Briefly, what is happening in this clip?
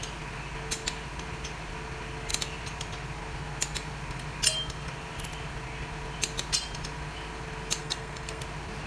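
Irregular sharp metallic clinks and clicks of a hand wrench working on the flywheel and its bolts on a Suzuki K6A crankshaft, over a steady background hum.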